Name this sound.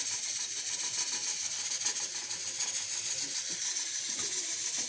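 hiss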